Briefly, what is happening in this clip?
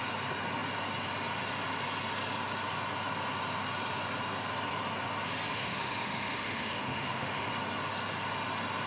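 Steady rushing noise of a fuel-rich gas-oxygen torch flame heating a crucible of silver and copper to melt it, together with the hum of a running exhaust fan.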